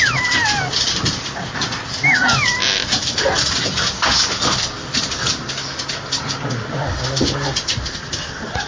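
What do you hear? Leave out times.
Tricolour King Charles spaniel puppies play-fighting.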